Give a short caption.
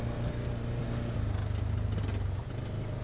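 Side-by-side off-road vehicle's engine running steadily under way on a dirt road, heard up close from the vehicle itself as a loud, even low drone.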